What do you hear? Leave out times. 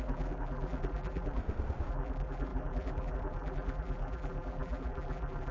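An ATV engine idles with a rapid, low pulsing rumble under the steady rush of a fast, swollen snowmelt creek.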